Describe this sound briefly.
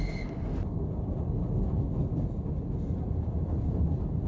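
Rumble of a moving diesel passenger train heard from inside the car, wheels running on the track.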